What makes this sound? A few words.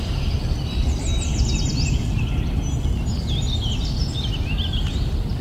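birds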